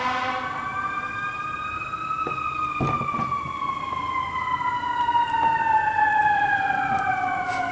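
Emergency vehicle siren wailing: its pitch rises slowly for about three seconds, then falls steadily for the rest of the time. A second, fainter gliding tone crosses it near the end, and a couple of light knocks come about three seconds in.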